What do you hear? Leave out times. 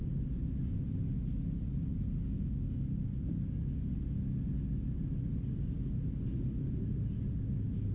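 A machine running with a steady low hum and rumble that stays even throughout.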